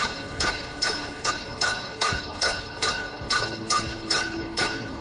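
Ball peen hammer striking the steel inner bearing race on a Corken pump shaft set on the back of a vise: about a dozen quick, evenly spaced blows with a metallic ring, stopping near the end. The blows are meant to flatten and crack the race so it can be slid off the shaft.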